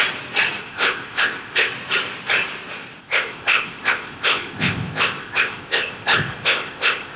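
Breath of fire (kapalabhati): rapid, forceful rhythmic exhales through the nose, about two to three a second, held at an even pace.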